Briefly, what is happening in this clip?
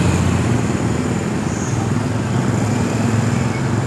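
Wind rushing over the microphone of a handlebar-mounted phone while riding on a road.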